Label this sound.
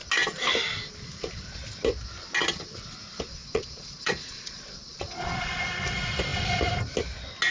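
stirring pot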